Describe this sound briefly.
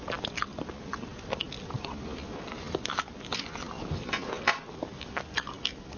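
Close-miked chewing and biting of a chocolate dessert.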